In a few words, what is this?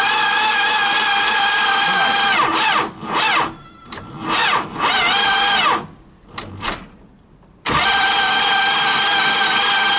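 starter motor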